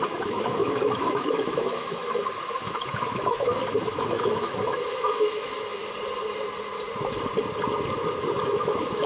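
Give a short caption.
Aquarium water bubbling and gurgling steadily, with a constant crackle of small bubbles.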